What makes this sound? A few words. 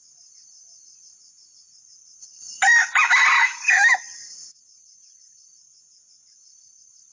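rooster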